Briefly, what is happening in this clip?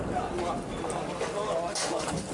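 Mortar firing.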